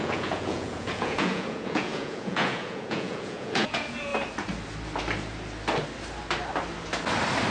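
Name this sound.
footsteps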